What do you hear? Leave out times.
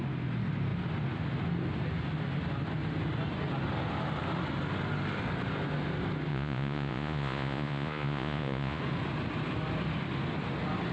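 Busy street traffic: a stream of scooters and small motorcycles with some cars and a truck moving past at low speed, their engines making a steady, continuous drone.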